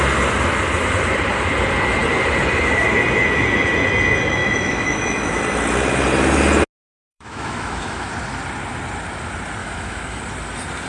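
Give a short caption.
Articulated tram rolling past close by on ballasted track.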